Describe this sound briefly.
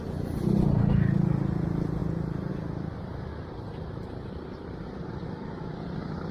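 A motor vehicle passing close by on the road.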